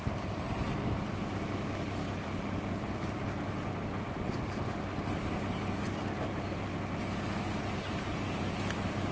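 Steady low hum of an idling truck engine, with a few faint clicks over it.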